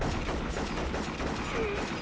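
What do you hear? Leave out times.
Sustained gunfire, many shots in quick succession with no break.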